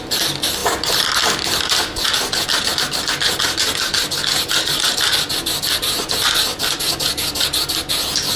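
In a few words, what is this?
spray can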